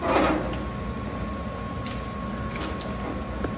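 Mostly near silence, with one brief scrape or rustle about a third of a second in and a few faint light clicks later on.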